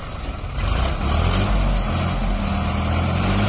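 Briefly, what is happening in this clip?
New Holland 3600-2 tractor's three-cylinder diesel engine running while its hydraulics tip up a trailer loaded with sand.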